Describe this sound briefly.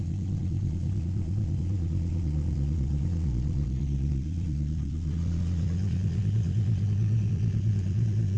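Volkswagen Jetta GLI with a straight-piped exhaust starting up.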